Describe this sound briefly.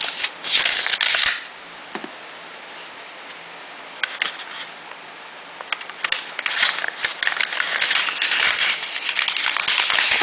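Printed paper wrapper crinkling and rustling in irregular bursts as it is folded by hand around a bar of handmade soap.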